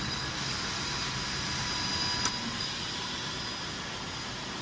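Powder-liquid mixing machine running steadily, a noisy mechanical hum with a high, steady whine over it. A single short click about two and a half seconds in.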